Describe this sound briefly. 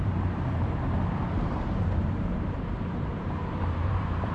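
Street traffic: a steady low rumble of road vehicles, swelling several times as vehicles pass.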